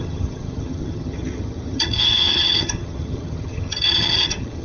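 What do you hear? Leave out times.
Check valve in a Trane heat pump's TXV bypass liquid line chattering with a buzz after the compressor shuts off.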